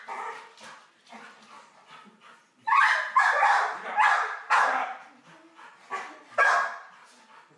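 Pit bull barking: four quick loud barks starting about three seconds in, then one more a little before the end, with fainter sounds between.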